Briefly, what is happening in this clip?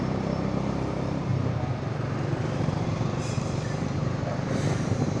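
Steady engine drone and road noise from riding in a moving vehicle through city traffic, with motorbikes and cars passing.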